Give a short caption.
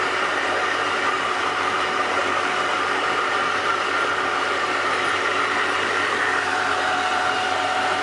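Boat motor running steadily, heard from on board: a continuous drone with several steady tones that shift slightly in pitch a few times.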